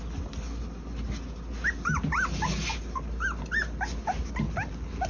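Young micro Sheepadoodle puppies squeaking and whimpering: many short, high squeaks, several overlapping, starting about one and a half seconds in, over faint rustling.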